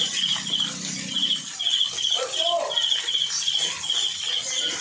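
High, rhythmic chirping, repeated in short pulsed groups about two to three times a second, typical of insects. A brief animal call comes about two and a half seconds in.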